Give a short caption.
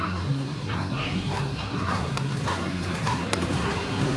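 A steady low motor hum runs throughout, with faint, indistinct voices over it.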